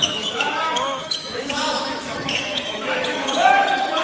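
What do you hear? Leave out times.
Basketball bouncing and players' indistinct shouts during a game, echoing in a large sports hall.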